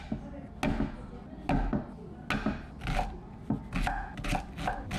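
Chef's knife chopping a red shallot on a wooden cutting board: sharp separate knocks of the blade on the board, slow at first, then quicker, three or four a second, in the second half.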